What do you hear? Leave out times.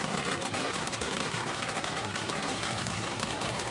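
Supercharged nitro-burning funny car V8 engines running loud in a series of cut-together clips.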